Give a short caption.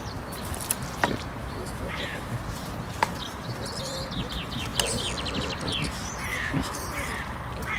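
Wild boar moving over a forest floor strewn with twigs and branches: a few sharp snaps and knocks.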